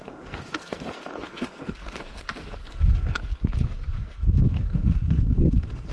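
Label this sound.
footsteps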